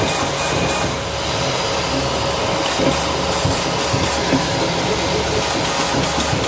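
FLSun Super Racer delta 3D printer printing: a steady fan hiss and faint hum, with the stepper motors' high whine coming and going several times as the print head moves.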